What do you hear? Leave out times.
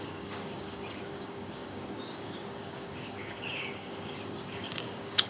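Close-up crunching bites into raw bitter gourd.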